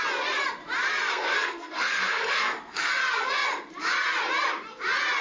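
A crowd of young schoolchildren chanting and shouting in unison, one rhythmic shout about every second, cheering on the cube solvers.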